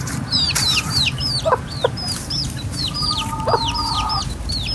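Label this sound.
chickens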